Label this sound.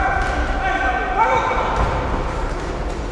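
voices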